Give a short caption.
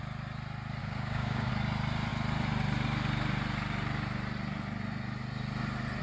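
Husqvarna CTH 170 garden tractor's engine running at a steady speed as the tractor drives over snow and mud.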